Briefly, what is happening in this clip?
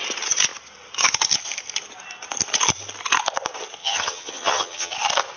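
Biting and chewing hard frozen cola ice bars coated in matcha powder: irregular loud crunches of ice breaking between the teeth, with sharp cracks among them.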